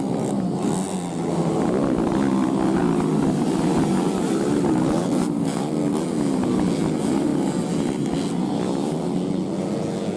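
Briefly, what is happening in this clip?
Several dirt bike engines revving at once, their pitches rising and falling unevenly as the bikes labour through mud.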